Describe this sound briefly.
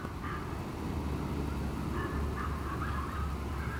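Outdoor ambience: a steady low rumble, like wind on the microphone, with faint, irregular bird calls.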